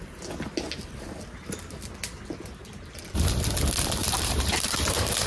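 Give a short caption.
A heap of dry branches and twigs catching fire.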